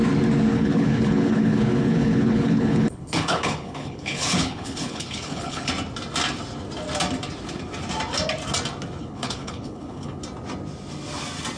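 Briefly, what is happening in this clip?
Irregular metal clattering and knocking of a stainless steel steamer pot.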